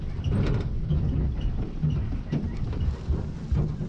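Pickup truck driving slowly over rough, sandy pasture ground: a low rumble with irregular rattling and knocking from the truck bouncing on the uneven ground.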